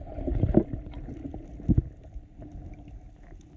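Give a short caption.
Muffled underwater water noise heard through a GoPro's housing during a freedive.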